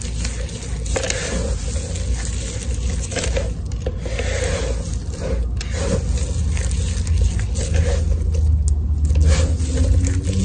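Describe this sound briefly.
Hands squeezing and crumbling handfuls of cut bar-soap chunks and shavings: irregular crisp crunching and crackling as the pieces break and fall back onto the heap.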